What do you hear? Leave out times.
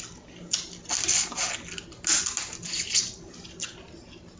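Eating snow crab legs: wet sucking and lip smacks as the meat is drawn out of the shell, among sharp clicks and crackles.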